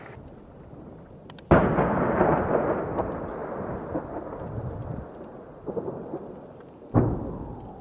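Two heavy explosions about five seconds apart, the first the louder. Each is a sudden blast that dies away in a long rumble.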